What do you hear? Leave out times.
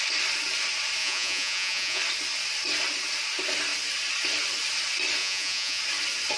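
Sliced onions, garlic and whole spices sizzling in hot oil in a kadai on a high flame.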